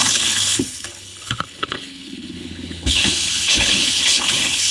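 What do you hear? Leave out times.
Boat galley faucet running a steady stream of pinkish water into the sink and down the drain, with the freshwater pump humming underneath as the tank is pumped out for winterizing.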